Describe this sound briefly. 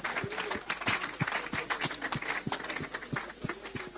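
A small congregation clapping hands in acclamation, with some faint voices.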